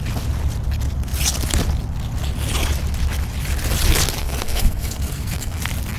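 Outer leaves of a Castelfranco-type radicchio head being torn and snapped off by hand: a few crisp tearing and crunching sounds, loudest about one and a half seconds in and again around three and a half to four and a half seconds in, over a steady low rumble.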